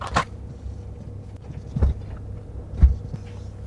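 Whiteboard markers being handled and used on a whiteboard: a few separate clicks and taps, the firmest a little after one and a half and two and a half seconds in, over a faint low hum.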